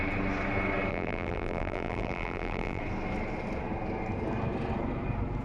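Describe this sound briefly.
Helicopter flying overhead.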